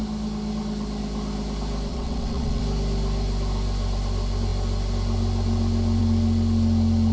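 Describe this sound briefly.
Mercedes-Benz C450 AMG's twin-turbo V6 cold-starting.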